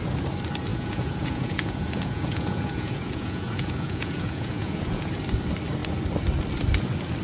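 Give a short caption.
Split firewood burning under a rotisserie, crackling with sharp pops scattered irregularly through, over a steady low rush.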